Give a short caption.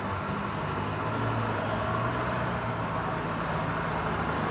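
Steady street traffic noise.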